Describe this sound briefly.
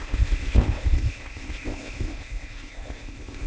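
A mountain bike riding fast down a dirt singletrack, heard from a camera mounted on the rider: tyres rolling over dirt and roots, wind rushing over the microphone, and the bike rattling.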